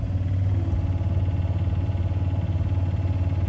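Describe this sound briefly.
Auto-rickshaw engine running as it drives along a road, heard from inside the open passenger cabin: a steady, loud low drone.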